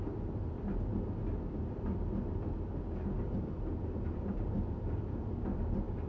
Sound effects > Objects / House appliances
Quite a long (and very easy to loop) recording of a tumble drier going through multiple short cycles then one big long cycle Window was open and it was raining when this was recorded so you may hear some slight sounds of rain but it's hard to notice Recorded with a 1st Generation DJI Mic and Processed with ocenAudio
bathroom, clothes, clothing, drier, dryer, laundromat, laundry, machine, rumbling, tumble, wash, washer, washing, washing-machine